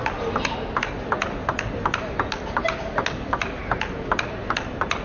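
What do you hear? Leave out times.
A table tennis ball being hit back and forth in a long rally.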